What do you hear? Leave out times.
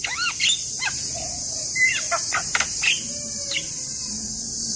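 Male Javan myna (jalak kebo) calling.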